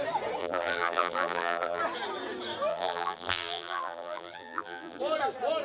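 A single sharp crack of a twisted rope whip a little under three and a half seconds in, heard over voices and crowd chatter.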